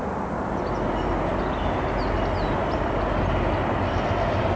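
Tram approaching along the line, its running noise and rumble growing steadily louder, with a steady whine coming in near the end.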